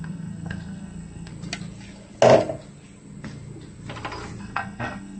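Beaten egg and sugar poured from a mixer-grinder jar into a stainless steel bowl, mostly faint over a low hum, with a few small clicks and one sharp knock with a short ring about halfway through.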